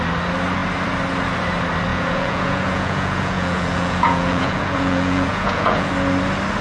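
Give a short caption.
Heavy diesel engines of an 8x8 dump truck and a motor grader running steadily, a low drone whose pitch wavers slightly as they work.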